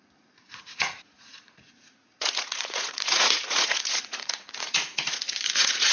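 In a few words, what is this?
kitchen knife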